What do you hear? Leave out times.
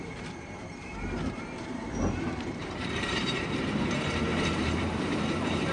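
A 1915 St. Louis Car Company streetcar running along its rails, heard from aboard: steel wheels and running gear rumbling.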